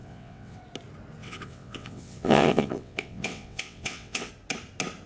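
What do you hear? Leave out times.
Sharp clicks and taps of a screwdriver and pliers working on the small metal parts of an old table fan's motor and gear housing.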